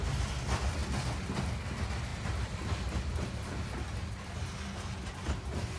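Coal train's open-top hopper cars rolling past close by: a steady low rumble of steel wheels on rail, broken by irregular clicks as the wheels pass over rail joints.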